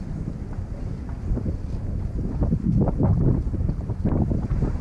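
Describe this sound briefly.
Wind buffeting the camera microphone over small waves lapping at the shoreline.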